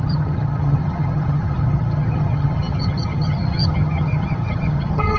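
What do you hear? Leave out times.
Small birds chirping.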